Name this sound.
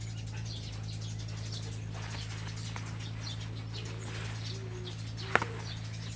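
dove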